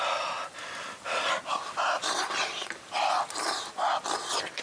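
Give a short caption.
Close-up slurping and chewing of hot salmon hot pot eaten with chopsticks, in many short, irregular slurps with pauses between them.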